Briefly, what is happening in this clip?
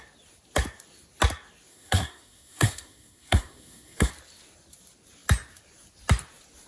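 Hatchet blows on the top of a wooden post, driving it into the ground.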